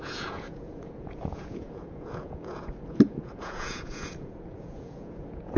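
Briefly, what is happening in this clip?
Close-miked eating: chewing a toasted sandwich, with small wet mouth clicks. Several short, noisy sucking sips through a plastic straw from an iced blended drink are the loudest sounds.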